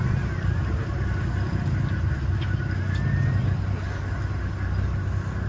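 Safari vehicle's engine running at idle, a steady low rumble heard from inside the open-topped vehicle.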